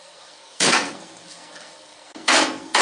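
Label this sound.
hammer and chisel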